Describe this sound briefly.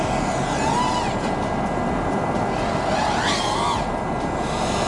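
Five-inch FPV quadcopter's brushless motors and propellers whining over a steady rush of wind noise, the pitch gliding up and down with throttle.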